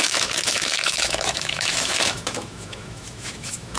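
Foil trading-card booster pack crinkling and tearing as it is ripped open by hand. A dense crackle lasts about two and a half seconds, then dies down.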